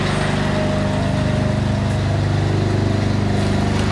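Large lorry's diesel engine running steadily at low revs, a low even engine note.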